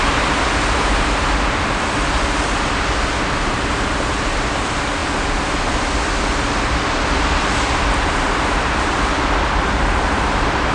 Düsseltal, Düsseldorf, Deutschland - Düsseldorf, ice stadium, empty hall
Inside the old Ice Stadium of Duesseldorf. The hall is empty and you hear the sound of the the street traffic from the nearby street and water streams as some workers clean the walk ways with a hose pipe.
This recording is part of the exhibition project - sonic states
soundmap nrw -topographic field recordings, social ambiences and art places
Düsseldorf, Germany, 11 December 2012